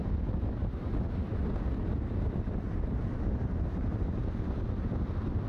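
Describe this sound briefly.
Wind buffeting the microphone of a camera on a car moving at highway speed, a steady low rumble of wind and road noise.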